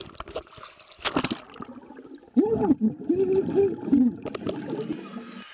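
Underwater bubbling and gurgling with a splash about a second in, then a boy's voice talking underwater from about two and a half seconds in, muffled and warbling, saying "You're watching TDCtricks!"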